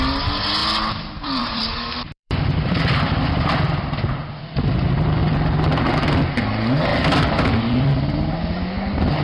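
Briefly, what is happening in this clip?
Rally car engine revving hard as it approaches, the note climbing and dropping again and again through gear changes and growing louder.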